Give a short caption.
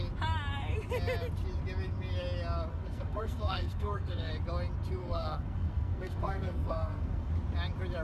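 Steady low road and engine drone inside the cabin of a Chevrolet moving at highway speed, under continuous conversation.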